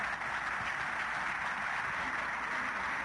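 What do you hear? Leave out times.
Large audience applauding steadily.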